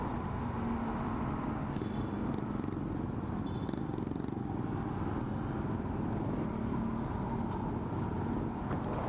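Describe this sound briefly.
Motorcycle being ridden along a city highway: steady engine and road noise under a loud, constant rush of wind on the microphone, with other traffic around it.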